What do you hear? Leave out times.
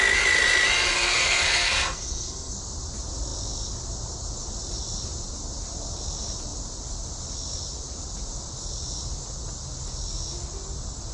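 Cordless brushless hedge trimmer running in two bursts with a steady whine, its reciprocating blades cutting shrub growth.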